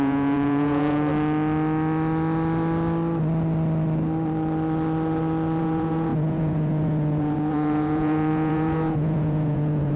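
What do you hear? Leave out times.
Triumph Street Triple 675's inline three-cylinder engine running loud with no exhaust silencer, heard from the saddle.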